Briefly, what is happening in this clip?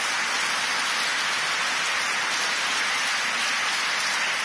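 A large audience applauding: a dense, even clatter of many hands clapping that starts suddenly and holds steady for nearly half a minute.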